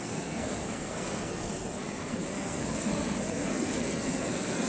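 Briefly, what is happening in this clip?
Sea surf breaking and washing over rocks in a steady rush of water.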